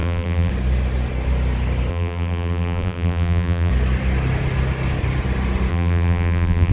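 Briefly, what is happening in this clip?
Engine running steadily at an even speed, a low hum with a light hiss over it.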